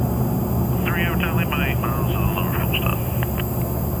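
Steady low drone of the blimp's engines heard from inside the gondola cabin, with faint voices in the background about a second in.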